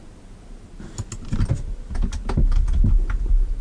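Typing on a computer keyboard: a quick, irregular run of key clicks starting about a second in.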